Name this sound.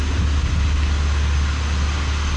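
vehicle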